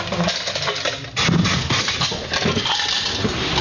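Irregular small clicks, clinks and knocks of a plastic megaphone being handled and unscrewed with a screwdriver as it is stripped down, hard plastic parts and small metal pieces knocking together.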